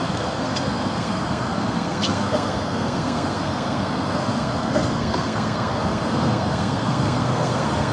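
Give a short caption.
Vintage electric tram approaching slowly on street track, its low running drone growing louder as it nears.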